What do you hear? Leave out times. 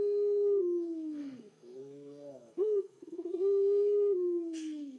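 Barbary dove (Indonesian 'puter lokal') cooing in a loud, deep voice.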